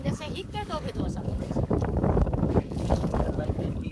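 Water in a shallow muddy pond splashing and sloshing as a hand works in it and a pot is dipped in. Wind rumbles on the microphone throughout, and a voice is heard briefly in the first second.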